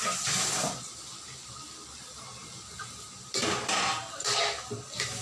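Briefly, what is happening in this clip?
Pork sizzling in a wok while a metal spatula scrapes and clanks against the pan in stirring strokes.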